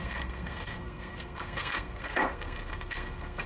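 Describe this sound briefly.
Soft papery rustling with a few short, crisp crackles.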